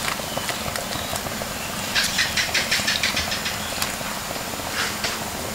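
A pot of tom yum soup at a rolling boil, bubbling and popping faintly. A quick run of light taps, about six a second, comes a little past a third of the way in.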